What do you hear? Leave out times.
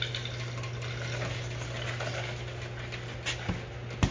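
Scattered clinks, clicks and clatter of metal and plastic containers and tools being handled.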